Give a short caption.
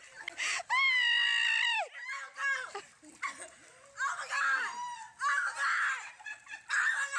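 Girls jumping into a cold swimming pool.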